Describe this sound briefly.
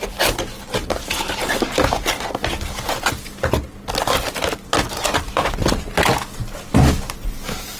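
Plastic shrink wrap being torn and crinkled while a sealed baseball card box is opened and its plastic-wrapped mini boxes are handled, with scattered clicks and cardboard knocks.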